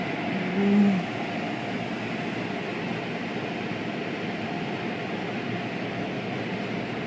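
Automatic tunnel car wash running, heard from inside the car: water jets and spinning cloth brushes washing over the body as a steady rushing noise. A brief low hum comes about a second in.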